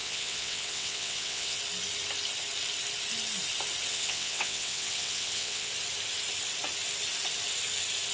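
Shrimp sizzling on a hot ridged grill pan, a steady frying hiss, with a few light clicks of metal tongs against the pan as the shrimp are turned over.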